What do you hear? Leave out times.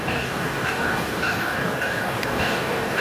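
Passenger train cars rolling past at close range: a steady, dense clicking and knocking of steel wheels over the rail joints.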